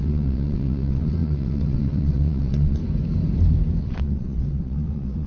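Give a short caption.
Steady low road and engine rumble inside a car's cabin as it drives along a highway.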